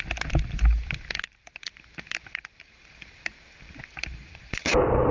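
Wind and rain buffeting a phone's microphone, with handling crackle and clicks. About four and a half seconds in comes a sharp, loud crack of a nearby lightning strike, followed by a loud, steady rushing noise.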